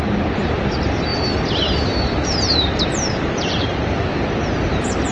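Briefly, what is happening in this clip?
Birds chirping.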